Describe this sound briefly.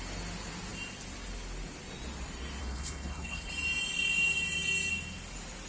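Road traffic going by.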